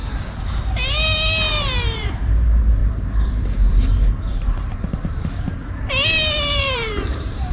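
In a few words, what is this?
cat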